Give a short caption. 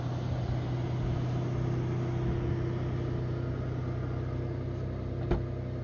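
Rebuilt 3.4-litre V6 of a 1999 Toyota Tacoma idling steadily.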